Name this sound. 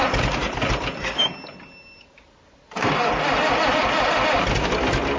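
tractor engine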